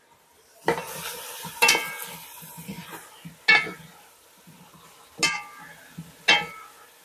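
Wooden spatula stirring potatoes and carrots in a metal pot, knocking against the pot about five times with a short metallic ring. Under the knocks is a steady sizzle of the vegetables frying in oil, starting about a second in.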